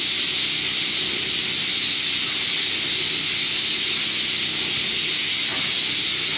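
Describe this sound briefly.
Optima OGB80120 plastic shredder running while plastic offcut strips are fed into it by conveyor: a loud, steady machine noise with a strong hiss over a low hum.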